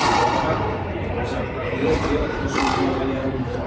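Sharp strikes of a frontenis rubber ball on racket strings and against the frontón wall during a rally, the loudest just after the start and near three seconds in, with men's voices in between.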